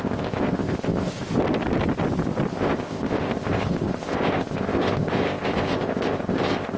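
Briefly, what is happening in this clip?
Strong, gusty thunderstorm gust-front wind buffeting the camera microphone, loud throughout and surging and easing from moment to moment.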